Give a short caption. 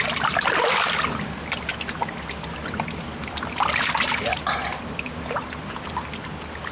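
Fish splashing and thrashing in the water as they are tipped out of a half-submerged keepnet, in irregular bursts of splashing with quieter trickling and lapping water in between.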